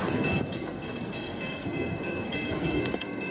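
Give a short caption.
Heavy rain falling with thunder rumbling.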